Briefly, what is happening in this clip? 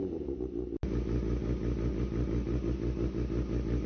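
Kawasaki ZX-6R 636 inline-four engine idling and revved in repeated sharp throttle blips through a slip-on muffler on M4 Tech 1 headers.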